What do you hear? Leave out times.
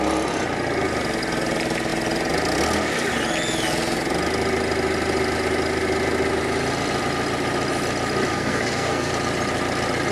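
Propane-fuelled forklift engine running at a steady idle, with a few brief changes in engine speed.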